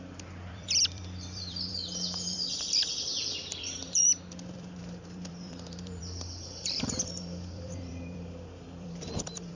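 Small birds chirping, with short high calls and quick trills coming on and off, the sharpest call about three and a half seconds in, over a steady low hum.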